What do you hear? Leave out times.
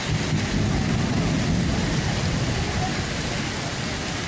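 Steady noise of rain mixed with hail falling.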